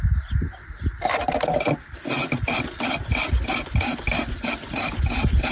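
Handling noise: a hand or sleeve rubbing against the phone's microphone in rhythmic strokes, about three a second, over a low rumble.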